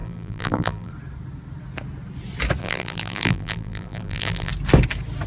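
Sharp plastic clicks of the overhead cabin-lamp switch being pressed, four of them near the start. Then rustling and clacking as the plastic-wrapped sun visor is handled, with one loud clack about four and a half seconds in, all over a steady low hum.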